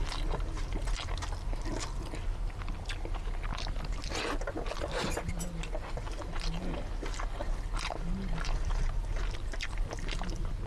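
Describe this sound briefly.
Close-up sound of a man eating rice and cluster-bean curry by hand: steady chewing with many small wet mouth clicks, and his fingers working the food on a steel plate.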